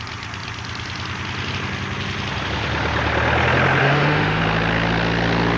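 Piston engine of a propeller aircraft growing steadily louder as it approaches. Its pitch rises about two and a half to three and a half seconds in, then holds steady.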